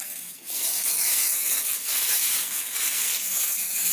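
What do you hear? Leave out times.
Close, uneven rustling and crackling as hands work a serissa bonsai's root ball, loosening soil from the roots. The sound swells and falls with the handling.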